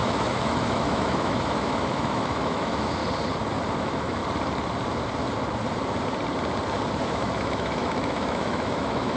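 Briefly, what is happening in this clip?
Engines of wooden fishing boats running steadily, over an even wash of breaking surf.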